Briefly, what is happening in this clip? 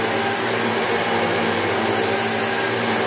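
Shark upright vacuum cleaner running steadily with a high-pitched whine as it is pushed back and forth over a rug.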